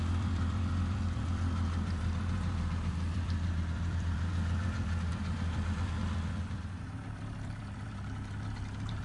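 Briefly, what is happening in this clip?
A small boat's outboard motor idling with a steady low hum.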